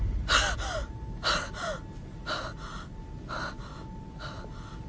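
A young boy panting in fear: quick paired gasping breaths about once a second, some with a short rising catch in the voice, growing fainter.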